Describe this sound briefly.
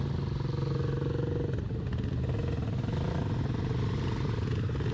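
Quad-bike (ATV) engines running, getting louder as the machines come closer.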